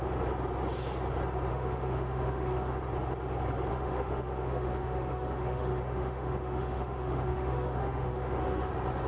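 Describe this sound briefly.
Cummins HR-6-IP six-cylinder diesel engine of an American 7450 lattice boom crane running steadily as the crane works.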